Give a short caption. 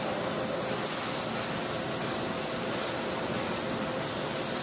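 Lathe cold-winding heavy gauge round wire into a large torsion spring: a steady, even machine noise.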